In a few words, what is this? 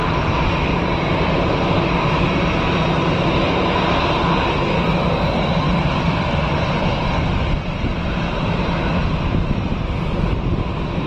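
jet engine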